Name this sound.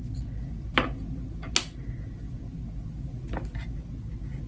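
stationery handling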